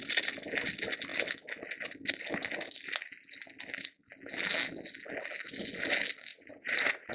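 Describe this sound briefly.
Stick-welding arc of a fast-freeze cellulose electrode running an open root pass on beveled steel plate: a steady crackling, whooshing arc broken by several short gaps as the rod is whipped out of the puddle and back in. The whooshing is the sound of the arc burning through the root and scooping out the back of the plate.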